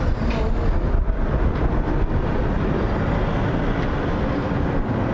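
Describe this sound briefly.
Boeing 787-10's Rolls-Royce Trent 1000 turbofan engines running steadily at taxi power as the airliner turns and lines up on the runway.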